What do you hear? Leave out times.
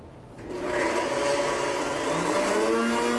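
Countertop blender puréeing roasted tomatoes, jalapeño and garlic into salsa.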